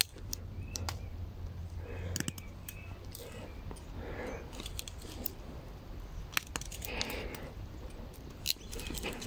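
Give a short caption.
Carbon-steel sheepsfoot blade of a Coricama Italian army pocket knife whittling a stick: a run of faint, irregular short scraping cuts through bark and wood, with a few sharp clicks.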